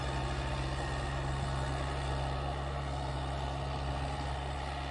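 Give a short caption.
Heavy vehicle's diesel engine running steadily at a constant speed.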